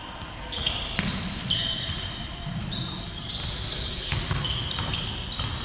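Pickup basketball on a hardwood gym floor: a ball dribbled with dull thuds and sneakers squeaking in short high-pitched chirps as players cut, all echoing in a large gym.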